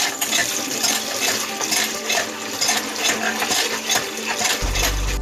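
Hand water pump being worked: rhythmic metal clanks from the handle and plunger, about two to three a second, with water gushing from the spout into a plastic bucket.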